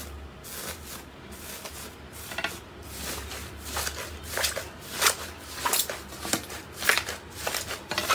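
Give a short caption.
Blue foil-wrapped inflated slime being pressed and broken open by hand: the foil crinkles and crackles in many sharp bursts while the foamy slime inside squishes.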